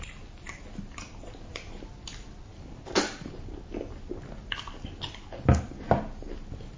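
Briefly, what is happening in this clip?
Close-up eating sounds: a person chewing and biting fufu and okra soup with meat, eaten by hand, with wet mouth sounds and many sharp clicks and crunches.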